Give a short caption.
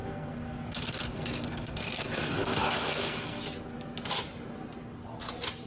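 A metal baking sheet lined with parchment is slid out over an oven rack.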